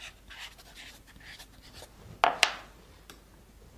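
Plastic modelling tool rubbed over a thin sugar paste petal on a foam pad, soft rubbing strokes a few times a second as the petal edges are thinned. About two and a half seconds in, two sharp knocks in quick succession, the loudest sounds.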